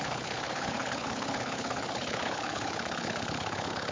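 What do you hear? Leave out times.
Air-cooled motorcycle engine with exposed valve springs running loudly and steadily.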